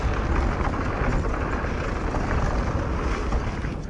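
Steady rush of wind on the microphone of a mountain bike's action camera, mixed with the tyre noise of the bike riding at speed on a dry dirt trail.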